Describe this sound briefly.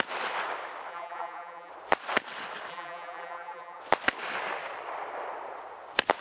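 Consumer aerial fireworks going off in a rapid series.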